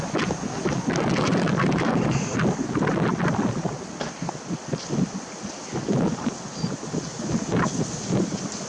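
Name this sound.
wind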